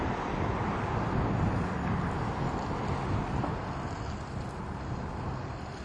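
Steady outdoor rumble and hiss with no distinct events, heaviest in the low range, easing slightly toward the end.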